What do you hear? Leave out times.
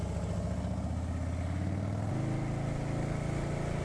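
Harley-Davidson Dyna Low Rider's V-twin engine running under way on the road.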